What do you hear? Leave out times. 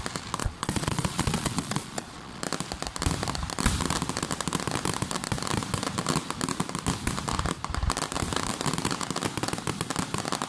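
Aerial fireworks display: a continuous barrage of shell bursts and crackling.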